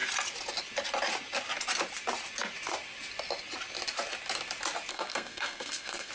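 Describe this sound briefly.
Hard plastic parts of a BMW E30 dashboard's vent and heater ducting being handled and pushed into place: irregular clicks, taps and light knocks of plastic on plastic.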